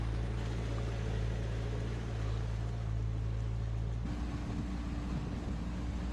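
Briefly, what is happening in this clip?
Excavator's diesel engine running steadily with a deep drone.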